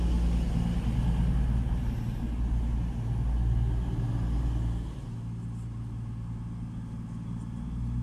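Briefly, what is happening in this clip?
CrossCountry Class 220 Voyager diesel multiple unit arriving at a station.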